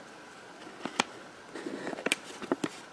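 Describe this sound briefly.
Paper and card being handled: a series of short, light clicks and taps.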